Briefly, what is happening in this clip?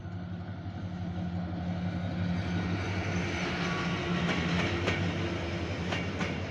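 Bangladesh Railway 3000-class diesel-electric locomotive approaching.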